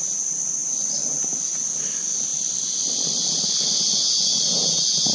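Insect chorus buzzing steadily at a high pitch, swelling louder and fuller about three seconds in.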